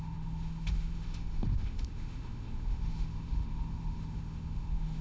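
A pontoon boat's hinged seat lid is lifted open, with light knocks about half a second in and a short creak falling in pitch near one and a half seconds in. A steady low engine hum runs underneath.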